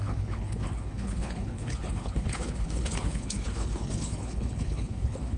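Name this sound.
horse hooves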